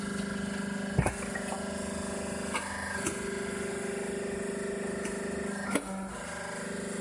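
A homemade firewood processor's motor running with a steady hum while wooden log rounds knock against the machine, with the loudest knocks about a second in and again near six seconds.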